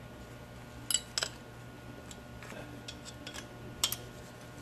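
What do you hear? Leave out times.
A handful of faint, irregular metallic clicks and clinks of open-end wrenches working an adjustable pushrod and its lock nut, over a low steady hum.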